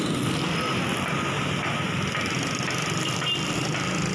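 Steady rushing hiss of water spouting up from a broken underground water pipe, with footsteps crunching on loose dirt and rubble about every half second.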